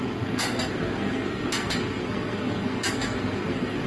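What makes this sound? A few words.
response button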